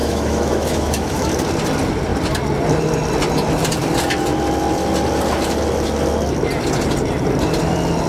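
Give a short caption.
A rally car's engine running hard from inside the cabin, its pitch stepping up and down repeatedly with gear changes and lifts. Scattered sharp clicks and rattles come through over it.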